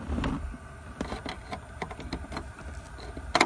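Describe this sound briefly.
Light plastic clicks and handling noise as a wiring-harness connector is fed into and pushed onto the port on the back of a car's factory radio.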